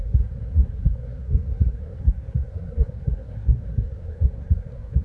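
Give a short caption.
A person's heartbeat picked up by a phone microphone pressed against the chest.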